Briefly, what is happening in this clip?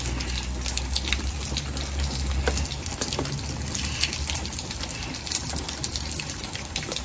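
Rain dripping and pattering onto a wet patio and yard at the tail end of a thunderstorm, with many scattered drop ticks over a steady wash.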